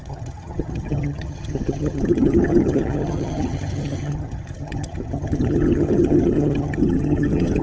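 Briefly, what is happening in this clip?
A scuba diver breathing through a regulator underwater.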